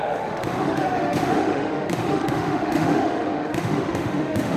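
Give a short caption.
Badminton hall ambience: a steady hubbub of voices.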